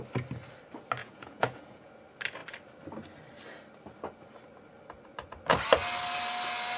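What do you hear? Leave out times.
Scattered light clicks and knocks of hard plastic being handled.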